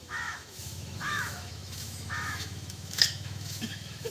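A crow cawing three times, each caw short and harsh, over a steady low hum. A single sharp click comes near the end.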